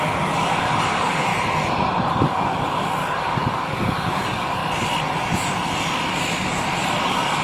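Boeing 787-8 airliner's jet engines at takeoff thrust as it climbs away after departure: a steady, even noise that holds level throughout.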